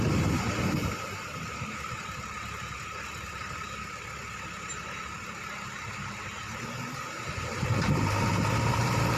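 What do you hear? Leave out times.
JCB backhoe loader's diesel engine running hard and unevenly under hydraulic load while the backhoe arm works.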